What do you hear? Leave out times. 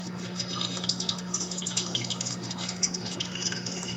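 Water falling and trickling into an aquarium, a steady fine splashing. A steady low hum runs underneath.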